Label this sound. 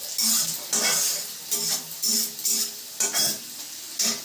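frying food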